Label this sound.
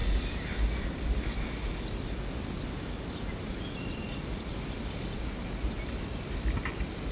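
grass rustling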